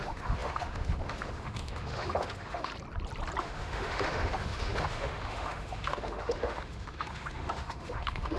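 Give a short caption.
Kayak being paddled: paddle blades dipping and splashing in the water at irregular intervals, with water running along the hull under a low rumble.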